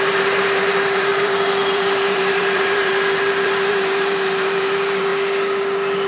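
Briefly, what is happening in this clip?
Bandsaw running and cutting through a walnut block: a steady hum under a hiss of cutting that swells and fades as the wood is fed into the blade.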